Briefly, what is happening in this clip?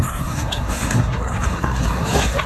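Golden retriever paddling through a swimming pool: soft, steady sloshing and lapping of water, with a few small splashes.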